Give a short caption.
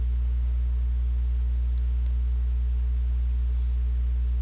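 Steady low electrical hum with a buzz of evenly spaced overtones, mains hum left on the audio track, unchanging throughout.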